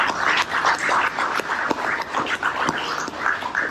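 Applause: many hands clapping in an irregular patter, thinning out near the end.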